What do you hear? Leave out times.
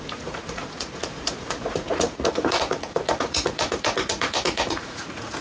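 Silicone spatula stirring thick, fluid hot process soap in a plastic bowl, its wet paste clicking and tapping against the bowl in quick runs.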